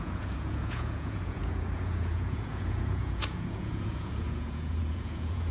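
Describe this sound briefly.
Shindaiwa EB240 engine blower's small two-stroke engine idling with a steady low rumble.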